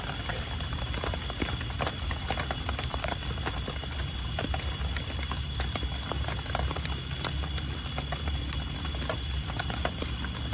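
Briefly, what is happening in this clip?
A steady, high-pitched chorus of night insects.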